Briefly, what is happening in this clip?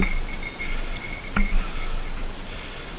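Mountain bike rolling over a bumpy dirt single track.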